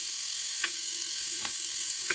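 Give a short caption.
Gas welding torch flame hissing steadily against aluminium engine casing as filler rod is melted into the joint, with scattered sharp crackles.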